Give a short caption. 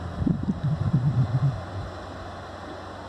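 Steady rushing of a distant small waterfall over rocks.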